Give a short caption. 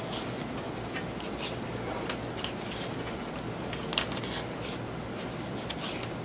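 Knitting needles clicking faintly and irregularly as stitches are worked off them, with light yarn rustle over quiet room tone.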